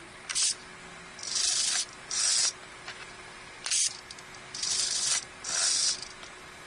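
Small R/C hobby servos whirring in about five short bursts as they swing their arms to new throttle positions. There is a sharp click about three and a half seconds in.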